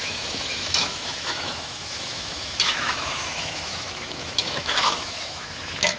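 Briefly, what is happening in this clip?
Thick egusi vegetable soup sizzling in a metal pot while a spatula stirs it, scraping against the pot in repeated strokes.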